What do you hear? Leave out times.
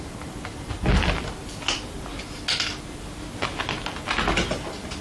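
Kitten's claws catching and scratching on a carpeted door as it scrambles up onto a kitchen worktop: irregular clicks and taps, some in quick runs, with a couple of dull thumps.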